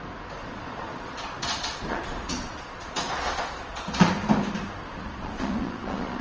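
Clicks, knocks and rattles of a salon hood dryer's plastic visor and hood being lifted and swung away, with the loudest knock about four seconds in.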